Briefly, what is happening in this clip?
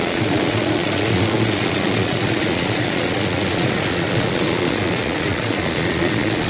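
Märklin H0 model BR 18 steam locomotive running with its compartment coaches: a steady rumble of the motor and of the wheels on the track.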